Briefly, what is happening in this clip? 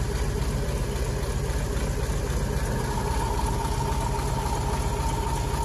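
1935 Ford flathead V8 idling smoothly while it warms up after a cold start.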